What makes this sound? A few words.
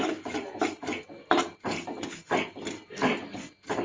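spoon scraping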